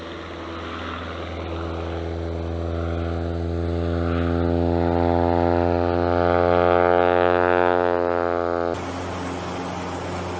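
Aviat Husky A1-B light plane flying overhead: the drone of its propeller and Lycoming O-360 four-cylinder engine grows louder as it comes closer. About eight and a half seconds in it cuts suddenly to a steadier engine drone heard from inside the cockpit.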